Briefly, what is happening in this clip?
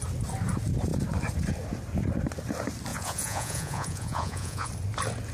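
Two dogs playing together with one ball held between their mouths.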